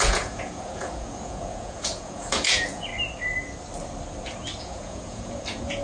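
A few sharp taps and knocks, with short faint bird chirps a little after three seconds in, as a male common blackbird lands on a stone windowsill and picks at raisins.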